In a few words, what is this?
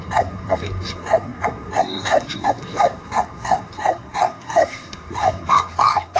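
puppy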